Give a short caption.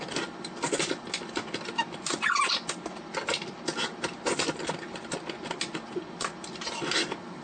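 Manual rail tile cutter scoring tiles: irregular clicks, clinks and scrapes of the cutter and tile.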